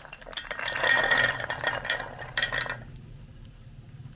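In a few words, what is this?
kitchen utensils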